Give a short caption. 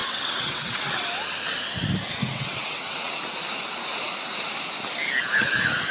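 Garden hose spraying a thin stream of water, a steady hiss.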